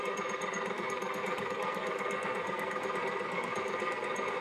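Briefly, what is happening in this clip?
Metal lathe running steadily as a tool bit faces a cast aluminum blank.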